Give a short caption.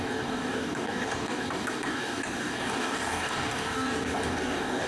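1985 Black & Decker drip coffee maker brewing a white-vinegar cleaning cycle: steady sound of water heating and bubbling through the machine, with scattered small pops and ticks.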